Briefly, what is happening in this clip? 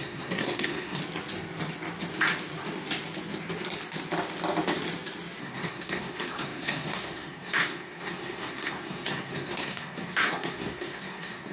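Steel balls clicking and rattling through a Fischertechnik ball machine: riding the chain and stepped lifters and rolling along plastic tracks, over the steady whir of its electric motor and gears.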